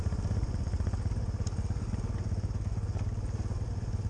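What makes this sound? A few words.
motorcycle engine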